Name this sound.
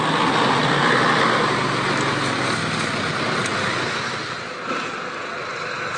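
car engine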